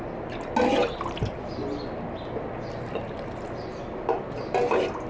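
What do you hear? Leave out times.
Brine of salted water and grape vinegar scooped from a basin with a drinking glass and poured over green peppers in a large glass jar.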